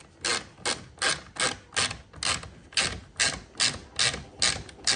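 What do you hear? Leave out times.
Hand ratchet driving in the hand guard's bar-end bolt, its pawl clicking.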